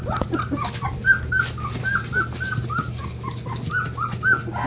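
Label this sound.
puppy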